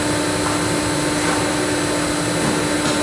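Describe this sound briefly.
Steady mechanical drone with a constant low hum, from a running machine such as a fan or blower. A few light clicks of hand tools come through it.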